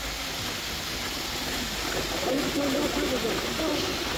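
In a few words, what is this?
waterfall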